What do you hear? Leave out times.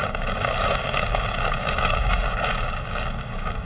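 Clear plastic bag crinkling and rustling as it is handled, with hard plastic model-kit sprues shifting inside.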